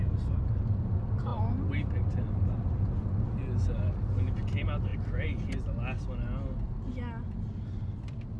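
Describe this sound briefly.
Steady road and engine rumble inside a moving car's cabin, with short, high, wavering whines from a puppy at times.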